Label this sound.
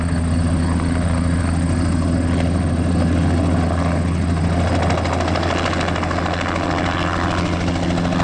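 helicopter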